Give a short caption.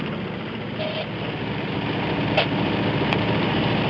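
Engine of a small sailing yacht running steadily as the boat motors along, heard as a dense, even rumble and rush.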